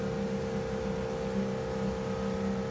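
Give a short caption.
Boat's inboard engine running steadily at cruising speed, heard from inside the cabin as a constant drone.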